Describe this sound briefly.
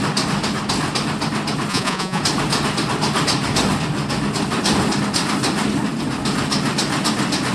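A vehicle running, heard from inside.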